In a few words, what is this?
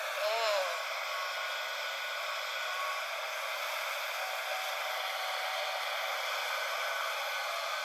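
excavator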